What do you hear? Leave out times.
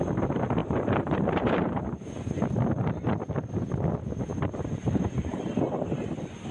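Wind buffeting the phone's microphone aboard a moving boat: a loud, gusty rushing rumble, with a faint steady high whine above it.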